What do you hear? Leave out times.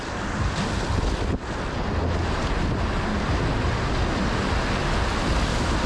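Whitewater rushing and churning around a canoe's bow as it runs a rapid, steady and loud, with a low rumble of wind buffeting the action-camera microphone.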